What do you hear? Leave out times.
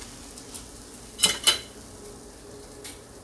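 Metal tongs clacking against a frying pan and a ceramic plate as pancakes are lifted out and laid down.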